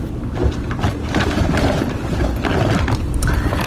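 Soft, irregular rustling and light knocks of shoes and clothing being handled, as one item is set aside and a corduroy backpack is picked up.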